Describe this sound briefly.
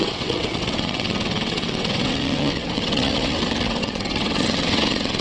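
Enduro dirt bike engine running under way.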